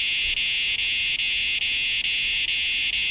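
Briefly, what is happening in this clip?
Cicada chorus.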